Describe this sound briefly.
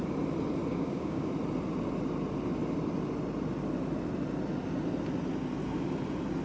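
JCB backhoe loader's diesel engine running steadily while its backhoe arm works, loading soil into a tipper truck.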